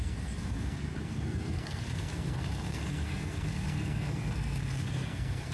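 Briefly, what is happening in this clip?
A low, uneven rumble of wind buffeting the phone's microphone, over the steady splashing of a plaza fountain's water jets and the hum of city traffic.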